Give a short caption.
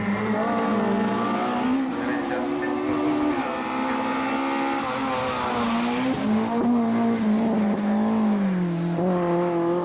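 Škoda Felicia Kit Car race engine revving hard, its pitch repeatedly rising and falling as it accelerates and lifts through hairpins.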